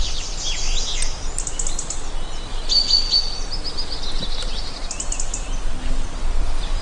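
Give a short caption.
Wild birds calling outdoors.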